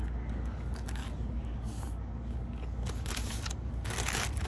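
Crunching and chewing of a crispy hard-shell taco, in a few crackly bites, the loudest near the end, over a steady low rumble of traffic.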